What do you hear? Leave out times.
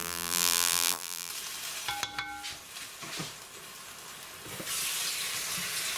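Water sloshed in a cast-iron roaster and a short beep.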